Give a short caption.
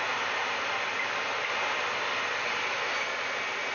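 Record Power BS350 14-inch bandsaw running and ripping a strip of timber along the fence, a loud steady whirr of blade and cutting.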